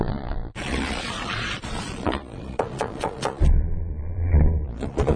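A knife chopping fresh parsley on a plastic cutting board: quick runs of sharp chopping knocks, about four a second, in two stretches.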